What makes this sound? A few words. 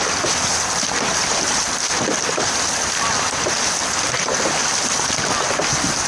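boat paddles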